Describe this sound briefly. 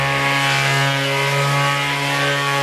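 Electric orbital sander running steadily with a constant hum, sanding the old coating off a cabinet top with 120-grit paper.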